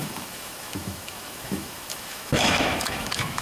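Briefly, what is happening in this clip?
Ice axes knocking and scraping on artificial climbing holds during a dry-tooling climb.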